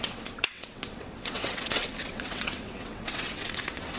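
Crinkly plastic snack wrapper being handled: a few light ticks, then two stretches of crackling crinkle about a second apart.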